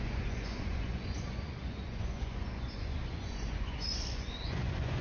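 Outdoor ambience: a steady low rumble with a few faint, short, high bird chirps scattered through; the rumble grows louder about four and a half seconds in.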